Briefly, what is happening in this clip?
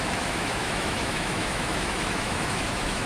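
Heavy rain falling, a steady dense hiss.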